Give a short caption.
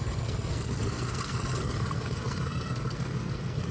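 Class 50 diesel-electric locomotive 50008.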